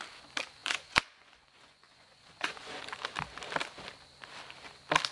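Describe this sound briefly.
Logs and branches being handled and dropped into place for a shelter wall, with footsteps in dry leaf litter: a series of sharp wooden knocks and thuds.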